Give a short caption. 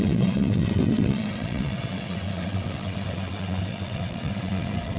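Kubota combine harvester's diesel engine and threshing gear running steadily while it cuts ripe rice.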